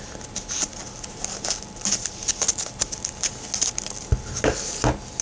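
Handling noise from a cardboard box and plastic packaging: irregular clicks, taps and light crinkling as the box insert and the wrapped player are handled, with a few heavier knocks near the end.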